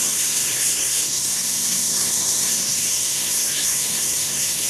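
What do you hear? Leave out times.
Electric angle grinder running, its abrasive disc grinding paint and rust off a steel cylinder from a hydraulic jack: a steady high-pitched hiss of disc on metal over the motor's whine, rising a little in level where the disc is pressed harder.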